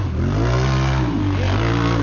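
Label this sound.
UTV engine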